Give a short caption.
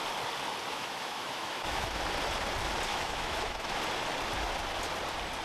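Fast mountain stream rushing over rocks: a steady, even rush of water.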